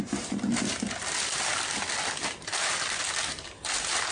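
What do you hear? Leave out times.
Clear plastic bag crinkling and cardboard box rustling as a griddle is pulled out of its packaging.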